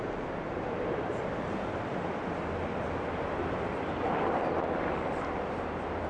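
Steady rumble of city traffic and engines, swelling briefly about four seconds in.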